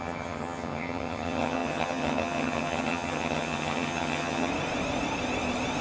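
Electric train running, with a steady electric whine over rumbling noise that gets louder about one and a half seconds in.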